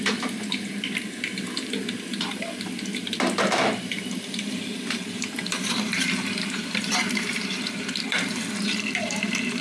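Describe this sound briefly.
Potato chips deep-frying in oil in a metal pot: a steady sizzle with scattered crackles.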